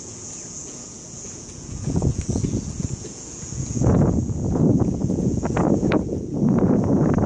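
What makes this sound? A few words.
wind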